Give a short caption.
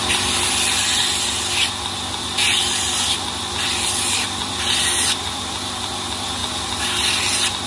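Belt grinder motor and belt running steadily.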